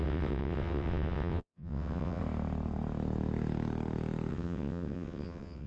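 Onboard noise of a vehicle driving on a paved road, a steady low rumble that cuts off abruptly about one and a half seconds in. It is followed by a steady droning hum with several even tones that slowly fades.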